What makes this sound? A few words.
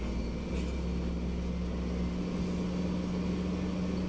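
bus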